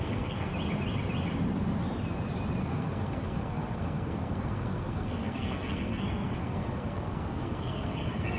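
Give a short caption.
Open-country ambience: a steady background hiss.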